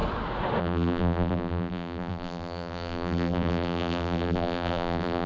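Wind buffeting the microphone, a steady low rumble, over small waves lapping against the rocks, with a few faint clicks of handling in the second half.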